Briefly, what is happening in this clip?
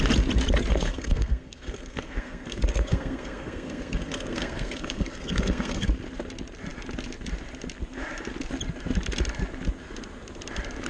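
Santa Cruz mountain bike riding fast down dirt singletrack: steady tyre rolling noise on dirt and stones, with frequent clacks and rattles from the bike over bumps.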